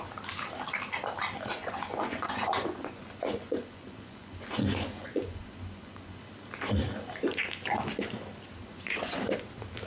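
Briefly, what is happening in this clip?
Pit bull chewing raw meat close to a microphone: wet smacking, squelching bites and lip-licking in irregular bursts, with a few short pauses.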